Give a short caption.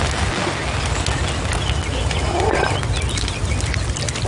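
A small fire of burning corn tortilla chips crackling and hissing among stones.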